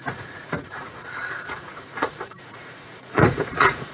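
A few light clicks of handling, then two sharp knocks about half a second apart near the end as the metal briefcase-style card box is shut.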